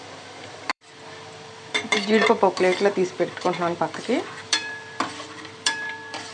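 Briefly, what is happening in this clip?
Cashews, and later dried red chillies, sizzling in hot oil in a steel kadai, with a steel slotted spoon stirring and scraping against the metal in several squealing passes.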